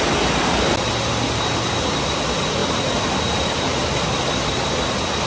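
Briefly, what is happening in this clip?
Steady rushing of water from a small waterfall and stream, pouring over rock into a pool.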